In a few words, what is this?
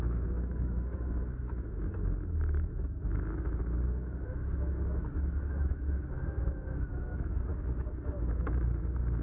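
ATV engine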